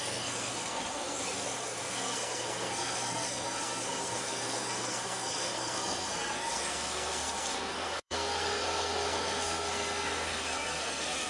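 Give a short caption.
Jobsite table saw running and cutting wood, trimming the pine edge strips off an end-grain wenge cutting board.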